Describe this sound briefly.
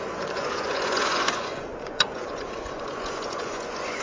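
Mountain bike rolling across grass: faint, steady tyre and wind noise.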